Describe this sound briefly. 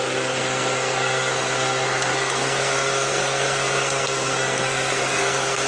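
Megaturbo hair dryer running after its repair: its fan motor blows steadily with a hum.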